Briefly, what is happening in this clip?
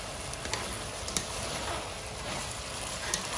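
Frying tauco sauce sizzling in a wok while a wooden spatula stirs fried fish, tofu, tempe and long beans through it. A few sharp taps of the spatula on the pan stand out.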